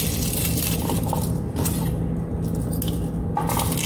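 Garlic being handled for cooking: a few irregular small clicks and taps, over a low steady hum.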